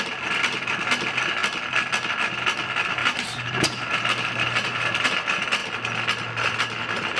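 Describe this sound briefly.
Novo vertical hit-and-miss engine with hot-tube ignition running, giving a fast, even mechanical clatter with a few louder knocks standing out.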